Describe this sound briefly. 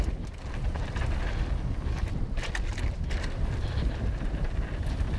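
Wind buffeting a GoPro's microphone as a mountain bike descends a dirt forest trail at speed, under a steady loud rumble, with frequent knocks and rattles from the bike over bumps and roots.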